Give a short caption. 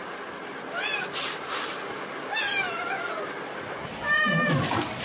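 Cats mewing.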